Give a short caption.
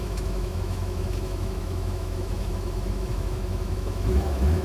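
Sprint car's engine heard from inside the cabin, running at low speed.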